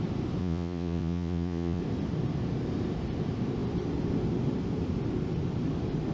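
Steady rumble of a GO Transit commuter train in motion, heard from inside the passenger coach.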